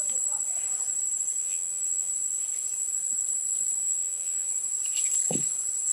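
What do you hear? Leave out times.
Steady high-pitched drone of insects.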